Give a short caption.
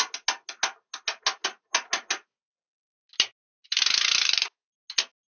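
Small magnetic balls clicking as they snap together: a quick series of sharp single clicks.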